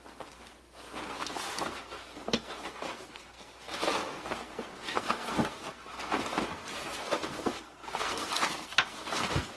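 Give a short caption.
Irregular rustling and crinkling from a folded paper map and a backpack being handled and packed, with several short knocks of items set down or bumped.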